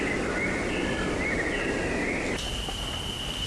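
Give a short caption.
Outdoor ambience with a steady high insect trill over a soft hiss.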